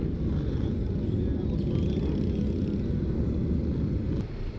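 Motorcycle running at freeway speed, with wind rushing over the helmet microphone as a steady low rumble that lightens a little near the end.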